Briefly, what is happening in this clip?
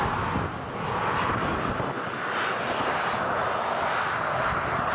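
Boeing 737's twin CFM56 turbofans running at low taxi thrust: a steady jet whine and rush that swells and eases a little as the airliner rolls past.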